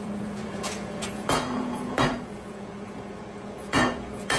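A dead blow hammer strikes the welded-on shave-kit cover of a cast-iron Dana 60 axle housing four times, as two pairs of sharp knocks: one pair about one and a half seconds in, the other near the end. The blows are a hammer test of the new welds on the cast housing.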